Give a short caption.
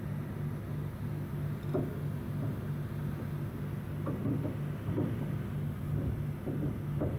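Air conditioner outdoor unit with a newly fitted three-phase compressor running with a steady mains hum, after the air has been purged from the lines.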